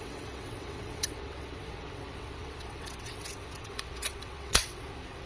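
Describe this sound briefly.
Agfa Super Silette-L vintage camera's mechanism being worked by hand: a series of sharp mechanical clicks.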